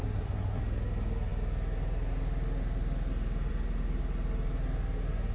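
Steady low drone of a running engine, even and unchanging.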